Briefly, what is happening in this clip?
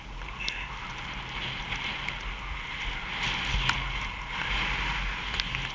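Skis hissing through deep powder snow, faint and steady, with wind rumbling on the microphone and scattered small clicks and knocks.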